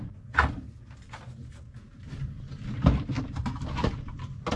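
Tools being handled on a work surface: scattered clicks and knocks of tools and plastic tool cases being picked up and set down, with a few sharper knocks about half a second in, about three seconds in and just before the end.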